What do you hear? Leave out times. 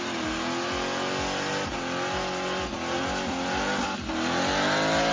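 Muscle-car engines at full throttle in two clips.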